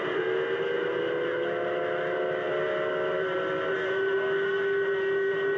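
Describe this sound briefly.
CB radio receiver on channel 28 hissing with band noise and static, with several steady whistling tones on top: open carriers beating against each other (heterodynes) while the band is open for long-distance skip.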